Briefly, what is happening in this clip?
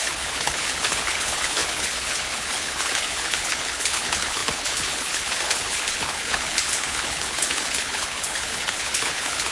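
Steady rain falling into shallow puddles, with many individual drops splashing on the water.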